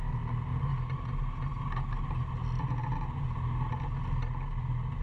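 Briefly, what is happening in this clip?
Magni M-22 Voyager gyroplane's engine running steadily at taxi power.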